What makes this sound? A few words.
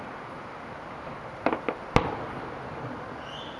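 fireworks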